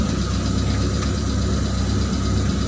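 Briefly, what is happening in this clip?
Truck engine idling steadily, heard from inside the cab.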